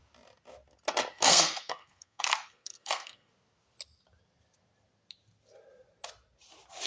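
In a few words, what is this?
toy car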